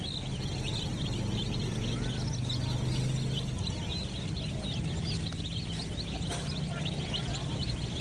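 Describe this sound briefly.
A flock of young chicks peeping without pause, many high cheeps overlapping, over a low steady hum.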